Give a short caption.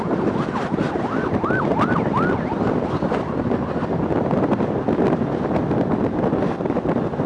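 Wind buffeting the microphone and engine and road noise from a motorcycle riding on a highway beside a dump truck.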